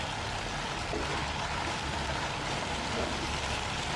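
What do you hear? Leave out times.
Morning glory (water spinach) sizzling as it is stir-fried in a non-stick pan, with a wooden spatula tossing it and knocking sharply against the pan now and then.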